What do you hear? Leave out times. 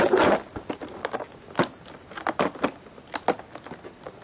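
Stiff clear plastic clamshell packaging being cut and pulled open with a knife: irregular crackling and snapping clicks.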